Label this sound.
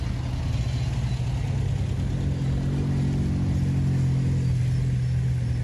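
car engine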